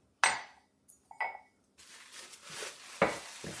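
Ceramic mug knocking against a granite countertop: one sharp clink about half a second in, then a few lighter knocks and a brief ring, and another knock near the end.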